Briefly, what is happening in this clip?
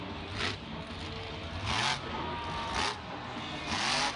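Iron Man monster truck's supercharged engine revving hard.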